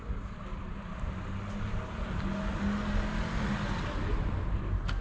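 A car passing close by on a cobbled street: engine hum and tyre noise swell to a peak about two and a half to three and a half seconds in, then fade.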